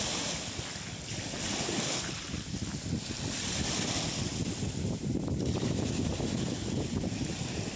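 Small sea waves breaking and washing up a shallow shore, the hiss of the surf swelling and fading every couple of seconds, with wind buffeting the microphone.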